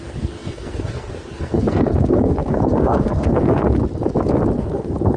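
Wind buffeting the phone's microphone, starting up about one and a half seconds in and staying rough and gusty.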